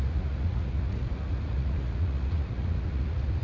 Ln., Sec., Bade Rd., Da’an Dist. - Air-conditioning noise
Greenbelt Park, Air-conditioning noise, Hot weather, Bird calls
Da’an District, Taipei City, Taiwan, 18 June 2015, 16:13